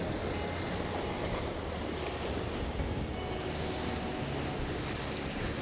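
Sea waves surging and foaming among rocks at the foot of a cliff: a steady, loud rush of water.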